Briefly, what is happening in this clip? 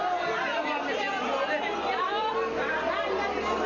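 A crowd of people talking and calling out at once, many overlapping voices with no single voice leading.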